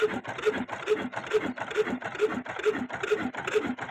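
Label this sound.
stationary engine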